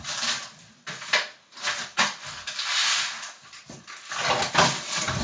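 Objects being handled: a few short sharp knocks and clatters, with swells of rustling noise between them.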